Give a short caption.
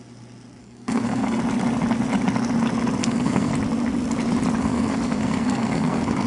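Kitchen stovetop noise while a pot of noodle broth boils hard on an electric hob.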